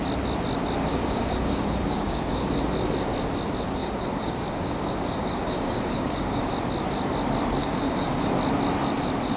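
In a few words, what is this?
insects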